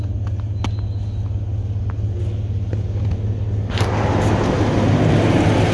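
Rinse spray from a RYKO UltraSonic touchless car wash hitting the truck, heard from inside the cab. The hiss of water starts suddenly about three and a half seconds in and builds, over a steady low hum, with a few scattered drips before it.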